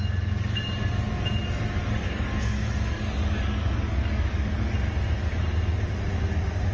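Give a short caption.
Diesel locomotives of a loaded BNSF grain train running past with a loud low rumble.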